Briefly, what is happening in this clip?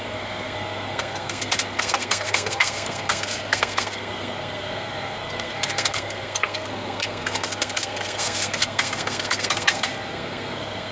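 Steel scraper and palette knife scraping and tapping on a marble slab as melted chocolate is spread and worked back together (tabling, to temper it), with scattered sharp clicks of the blades on the stone and against each other.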